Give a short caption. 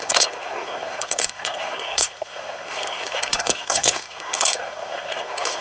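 Small coquina shells and a hot glue gun handled over cardboard.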